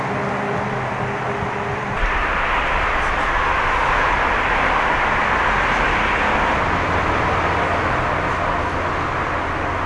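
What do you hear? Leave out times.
Steady outdoor background noise with a low, traffic-like rumble, changing abruptly several times.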